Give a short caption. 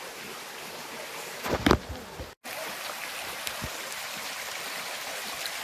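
Shallow stream running and splashing over rock slabs, a steady rush of water.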